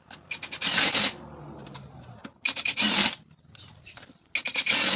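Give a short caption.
Hand work on a car: scattered clicks and small metallic clinks.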